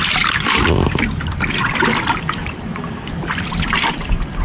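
Water trickling and splashing in small, irregular spurts, with a louder patch about a second in.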